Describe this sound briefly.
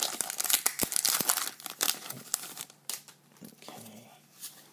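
Foil wrapper of a Pokémon trading-card booster pack being torn open and crinkled.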